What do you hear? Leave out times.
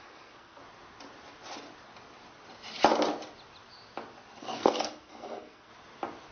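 Thin cedar strips knocking, clacking and rubbing against one another and against the hull as they are handled and fitted in place, in irregular short bursts.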